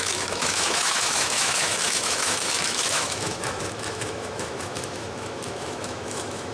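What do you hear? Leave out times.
Serrated bread knife sawing through the crisp crust of a homemade artisan loaf on a wooden board.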